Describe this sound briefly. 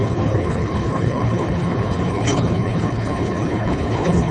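Hydraulic metal-chip briquetting press running with a steady machine hum from its pump motor.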